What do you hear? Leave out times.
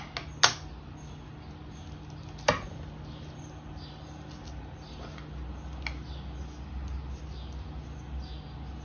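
Small plastic clicks and taps as a Nendoroid figure is handled and pressed onto its clear plastic display stand, with a few sharp clicks standing out over a steady low hum.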